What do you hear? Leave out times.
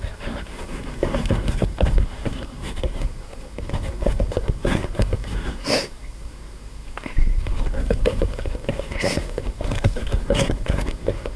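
Close-up crackling and scratching with rapid small clicks as a headphone cable and its plug are rubbed and tapped right against the microphone, an ASMR trigger.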